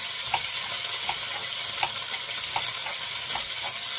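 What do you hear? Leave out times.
Gulas (eel-shaped surimi) sizzling steadily in a hot frying pan.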